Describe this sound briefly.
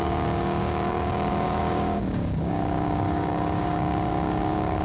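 Motorbike-type engine sound.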